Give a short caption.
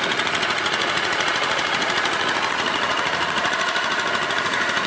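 Two-wheel walking tractor's single-cylinder diesel engine running steadily under load as the cage-wheeled tiller pulls through flooded paddy mud.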